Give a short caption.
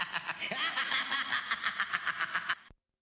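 Sinister evil laugh.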